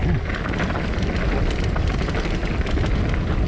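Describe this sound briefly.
Wind buffeting an action camera's microphone as a mountain bike rolls fast down a dirt singletrack, with the rumble of the knobbly tyres on the dirt; the noise surges and eases throughout.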